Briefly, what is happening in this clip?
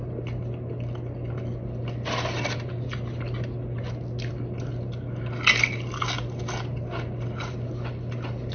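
Close-miked chewing and biting of a large burrito.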